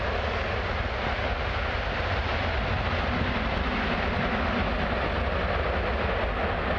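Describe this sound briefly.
Boeing 767 airliner just after touchdown, its jet engines spooling up into reverse thrust.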